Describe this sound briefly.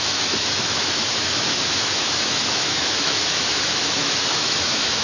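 Steady rain falling: an even hiss with no single drops standing out.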